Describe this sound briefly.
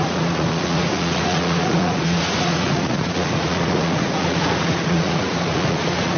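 Motorboat running at speed: a steady engine drone under the rush of water along the hull, with wind on the microphone.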